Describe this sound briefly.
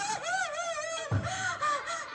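Amplified voice of a stage performer in a Thai village show, heard through the stage loudspeakers, sliding and wavering in pitch in a sung or exaggerated theatrical delivery.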